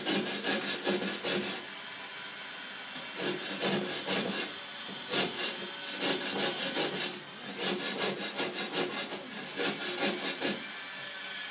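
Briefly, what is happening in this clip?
Ceramic wall tile being scraped by hand with rapid back-and-forth rasping strokes in four spells, the work of shaping a tile by hand.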